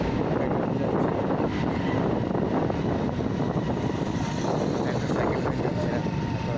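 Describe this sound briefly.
Motorcycle engine running steadily while riding along, mixed with wind and road noise on the microphone, with a faint steady whine.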